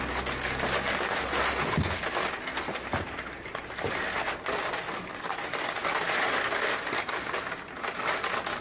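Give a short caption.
Thin split-bamboo strips crackling, rustling and clicking against one another as they are hand-plaited into an ajiro-mi winnowing basket.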